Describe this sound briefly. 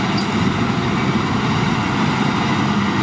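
Claas Axion 830 tractor pulling a Krone Big Pack 1290 HD large square baler through winter barley straw.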